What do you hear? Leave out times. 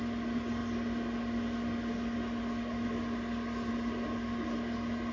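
Egg incubator humming steadily, a constant machine drone with one strong low tone and fainter higher tones over a low rumble, as from its fan motor running.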